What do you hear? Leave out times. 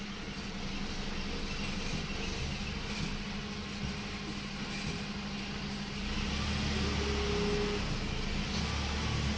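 A bus's diesel engine running, heard from inside the driver's cabin as the bus moves, with a steady low hum.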